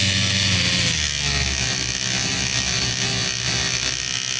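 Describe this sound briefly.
Norpro handheld battery mixer buzzing as its wand spins in a small plastic bottle of e-liquid, the motor's pitch wavering as it mixes.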